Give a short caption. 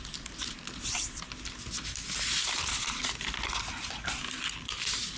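Origami paper being folded and creased by hand: crinkling and rustling with many short, sharp crackles as the folds are pressed down.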